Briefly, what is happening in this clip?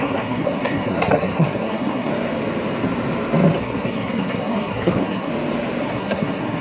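JCB backhoe loader's diesel engine running steadily as the backhoe arm and bucket work soil in a trench. Scattered sharp metallic clanks and knocks come from the bucket and linkage.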